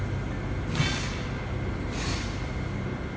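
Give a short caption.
A steady low mechanical hum.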